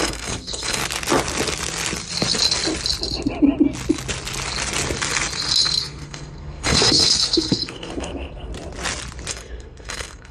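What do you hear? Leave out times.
Crinkly fabric cat toy rustling and crackling in irregular bursts as a cat bites, clutches and kicks at it.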